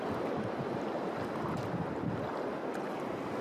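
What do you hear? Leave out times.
Shallow Gulf water washing and lapping at the shoreline at low tide: a steady, even watery hiss.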